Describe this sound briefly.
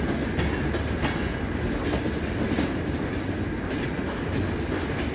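Romanian CFR passenger train coaches rolling past, a steady rumble with the wheels clattering in many sharp, irregular clicks over rail joints and switches.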